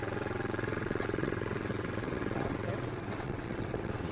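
Motorcycle engine running steadily at cruising speed, heard from on board while riding.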